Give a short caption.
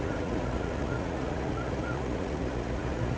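Steady low hum of an idling vehicle engine, with faint scattered calls from a flock of snow geese in flight over it.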